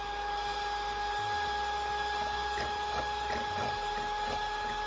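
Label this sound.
hand mixer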